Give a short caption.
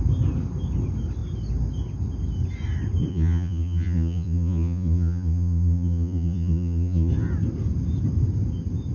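Riverside ambience.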